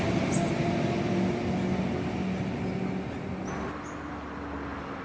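3000 class diesel railcar moving off down the line, its steady engine hum and rail noise fading as it goes. The sound drops to a quieter hum about three and a half seconds in.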